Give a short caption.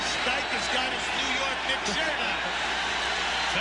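Basketball arena crowd noise from a game broadcast: a steady din of many voices.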